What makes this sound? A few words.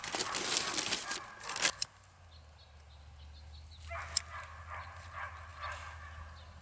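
charcoal and newspaper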